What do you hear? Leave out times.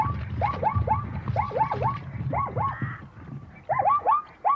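Zebra barking.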